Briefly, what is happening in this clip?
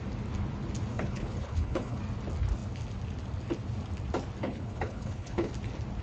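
Steady rain falling on dense leafy foliage.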